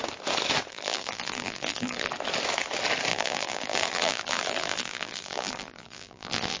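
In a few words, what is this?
plastic bag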